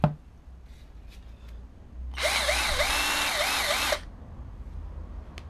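A Raitool 12 V cordless drill, chuck empty, test-run for about two seconds. Its motor whine rises and falls in pitch several times before it stops abruptly. A couple of sharp handling knocks come first.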